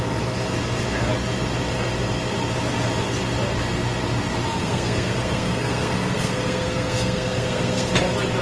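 Steady low mechanical hum of shop equipment, such as refrigerated display cases and ventilation, with a couple of faint steady tones above it.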